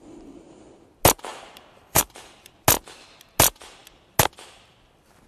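Five suppressed shots of Gemtech subsonic .22 LR from a pistol fitted with an Acadian Armament Lynx suppressor, fired steadily about three-quarters of a second apart. Each is a short sharp crack with a brief fading tail.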